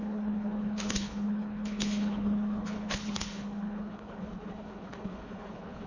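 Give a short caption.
MIG welder stitch-welding a sheet-steel firewall panel.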